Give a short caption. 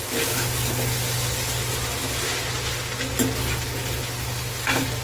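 Noodles and vegetables stir-frying in a stainless steel kadai: a steady sizzle, with a steel spatula scraping and knocking against the pan now and then.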